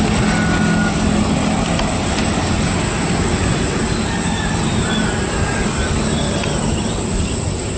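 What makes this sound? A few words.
jet engine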